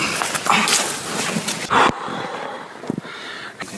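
Rustling and knocking as a big carp is handled on an unhooking mat. A sharp click about two seconds in is the loudest sound, and after it things go quieter.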